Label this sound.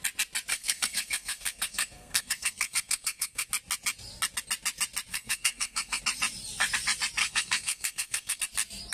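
heron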